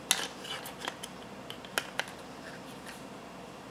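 A few sharp plastic clicks and knocks as a Ring Spotlight Cam and its plastic mounting plate are worked together by hand, the plate not sliding down into place. The clearest click comes about a third of a second in, with two more close together about two seconds in.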